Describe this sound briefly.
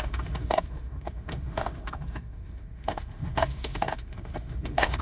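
Low rumble of a four-wheel-drive vehicle creeping along a rough mulched track, heard from inside the cab, with irregular clicks, knocks and rattles as the tyres roll over wood mulch and bumps.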